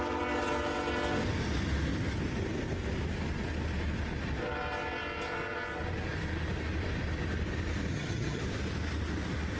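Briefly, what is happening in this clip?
A loaded coal train.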